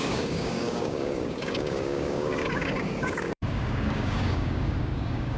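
Motorcycle on the move: wind rushing over the microphone and the engine running, its pitch wavering. A sudden cut a little under three and a half seconds in gives way to a steadier low engine and road rumble.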